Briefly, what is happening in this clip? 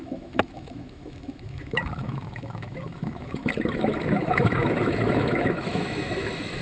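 Scuba diver breathing through a regulator underwater.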